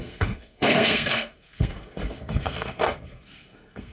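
Disposable aluminium foil baking pan crinkling and clattering as it is handled and moved, with a loud crinkle about a second in and a few shorter knocks after.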